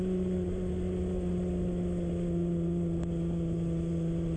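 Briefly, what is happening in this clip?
Bicycle riding along a wet street.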